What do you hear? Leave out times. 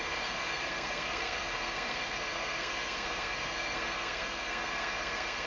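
Heat gun set near its highest setting, running steadily: an even rush of air with a faint high whine. It is heating the underside of an aluminium-backed LED board to melt the LED's lead-free solder.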